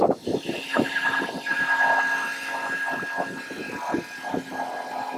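Truck-mounted crane's engine running steadily with a held high tone as it lowers a boat in slings, with brief faint voices, and a sharp click near the end.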